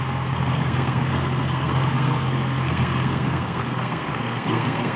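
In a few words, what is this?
ambient rumble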